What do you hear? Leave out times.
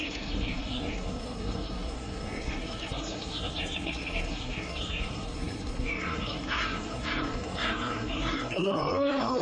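Birds chirping and trilling in short repeated bouts over a steady outdoor background hiss.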